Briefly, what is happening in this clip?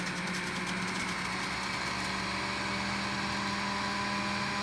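Electric centrifugal juicer switched on.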